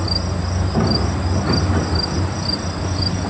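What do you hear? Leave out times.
Crickets chirping in an even, fast, unbroken rhythm from the overgrown grass, over a low steady rumble.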